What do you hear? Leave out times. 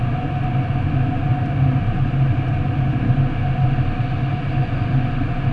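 Steady road and engine noise of a car driving through a motorway tunnel, heard from inside the cabin: an even low rumble of tyres and engine with no change in pace.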